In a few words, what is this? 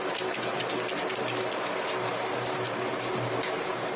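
scissors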